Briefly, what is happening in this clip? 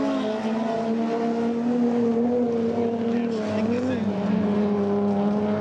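Several autocross cars racing on a dirt track, their engines rising and falling in pitch as they accelerate and shift, several engines heard at once.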